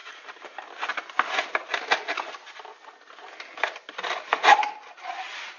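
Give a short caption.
Corrugated cardboard box being opened by hand: flaps sliding and rubbing against each other, with scrapes and taps.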